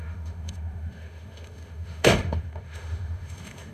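A single sharp thump about two seconds in, over a steady low hum.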